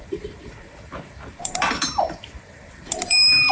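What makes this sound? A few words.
chicken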